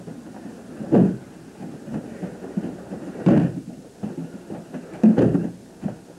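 Bodies thudding onto padded mats as aikido ukes take breakfalls from throws: three loud thuds about two seconds apart, with softer knocks and footfalls on the mat between them.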